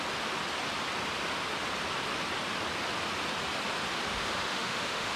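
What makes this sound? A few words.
waterfall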